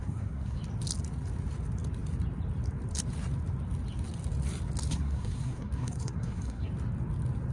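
Pumpkin vine and leaves rustling and crackling in short spurts as hands move and turn a pumpkin on the vine, over a steady low outdoor rumble.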